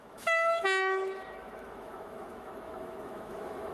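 Two-tone horn of an approaching Class 92 electric locomotive hauling a freight train, sounded about half a second in: a short high note, then a longer lower note. The steady rumble of the oncoming train then slowly grows louder.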